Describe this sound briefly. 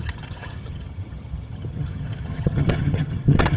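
Wind and water in the background.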